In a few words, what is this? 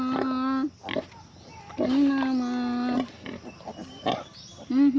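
human voice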